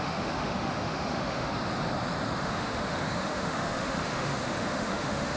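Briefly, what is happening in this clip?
Water jetting out of an outlet at the base of a concrete dam and crashing into the river below: a loud, steady rush.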